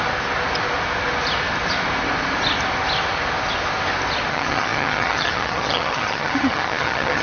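A small bird chirping: short, high, falling chirps about twice a second, over a steady outdoor hum, with a few brief low sounds near the end.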